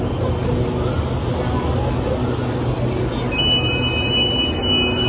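Passenger train coaches rolling slowly past along the platform, with a steady low rumble and engine hum. From about halfway, a steady high-pitched two-note tone joins in.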